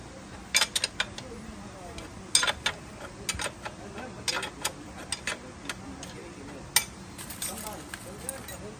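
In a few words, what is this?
hand tools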